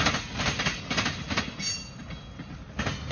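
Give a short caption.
Freight train of tank cars rolling past, steel wheels clacking rapidly over the rail joints and the diamond crossing over a low rumble.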